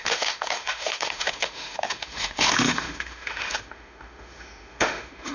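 Hot Wheels blister pack torn open by hand: the clear plastic bubble crackles and snaps in a quick run of sharp clicks as it is peeled off the cardboard card, loudest about two and a half seconds in, with one more short crackle near the end.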